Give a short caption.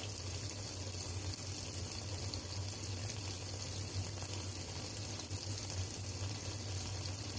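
Kenmore 80 Series top-loading washing machine filling for the wash: water pouring steadily into the tub over a load of towels.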